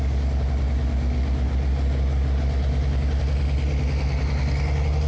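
Snow groomer's engine running steadily in a low, even drone as it tows a line of skiers uphill on a rope.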